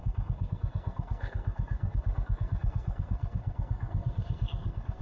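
Motorcycle engine running at a steady idle, an even low putter of about a dozen beats a second.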